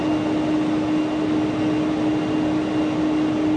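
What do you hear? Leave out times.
Steady cabin noise of a Boeing 747-400 taxiing, its turbofan engines at low power: an even rush with one strong, unchanging hum.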